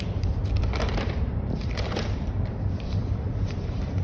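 Scattered small clicks and crackles, irregular and closely spaced, over a steady low hum.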